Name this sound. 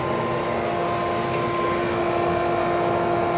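drum sander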